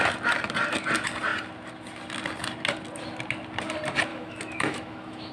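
Stiff clear plastic packaging crinkling and crackling as it is pulled and torn by hand. Dense crackles for about two seconds, then scattered clicks, with one sharper snap about four and a half seconds in.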